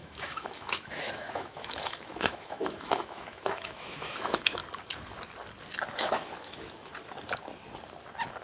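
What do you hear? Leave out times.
Close-up eating sounds: chewing and mouth smacks, with fingers mixing rice and curry on steel plates, as a steady run of small irregular clicks.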